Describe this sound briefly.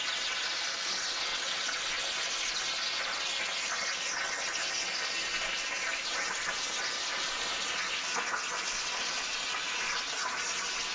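Plasma cutting torch of a 45-amp Razorweld plasma cutter cutting steel on a CNC table: a steady, loud hiss of arc and compressed air.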